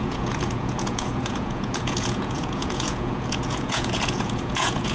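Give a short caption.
Foil wrapper of a hockey card pack being torn open and crinkled by hand.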